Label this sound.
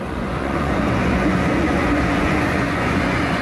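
freight train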